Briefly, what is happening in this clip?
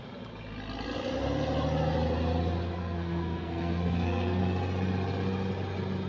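Caterpillar D6R XL crawler bulldozer's diesel engine running under load while pushing soil with its blade.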